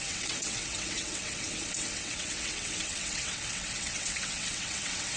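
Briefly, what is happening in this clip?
Steady rain falling, an even hiss of drops with scattered sharper individual drops ticking now and then.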